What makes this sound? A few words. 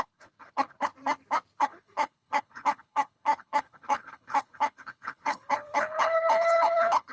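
hen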